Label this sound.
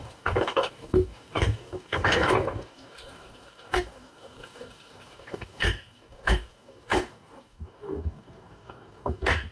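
bamboo splitting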